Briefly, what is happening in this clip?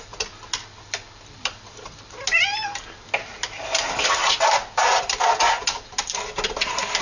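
A homemade 95 cm cat exercise wheel turning as a cat runs in it.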